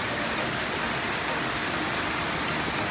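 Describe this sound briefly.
Stream water rushing over boulders and through a rocky chute, a loud, steady rush of white water.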